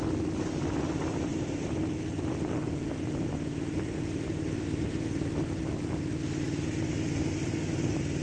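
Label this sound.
outboard motor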